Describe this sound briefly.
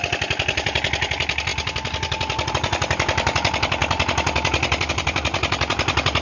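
Tube-well pump engine running with a rapid, even chugging, while water pours from its outlet pipe.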